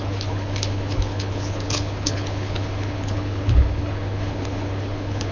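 Plastic action figures being handled: a few light clicks around two seconds in and a soft bump about four seconds in, over a steady low hum.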